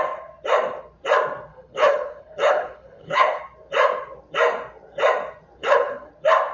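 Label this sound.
dog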